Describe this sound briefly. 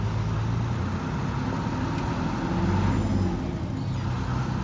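Hino city bus engine heard from inside the open-windowed cabin as the bus drives through traffic.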